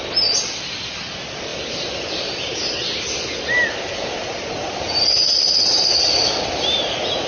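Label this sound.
bird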